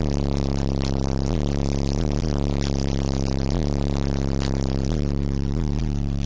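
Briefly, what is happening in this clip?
A parked car's steady low drone, a deep hum with even overtones that holds unchanged throughout.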